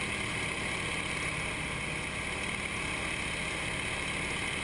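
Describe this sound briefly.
Nine-cylinder radial engine and propeller of a CJ-6A or Yak-52 trainer running steadily at formation cruise, heard from inside the closed cockpit with a constant rush of airflow over the canopy.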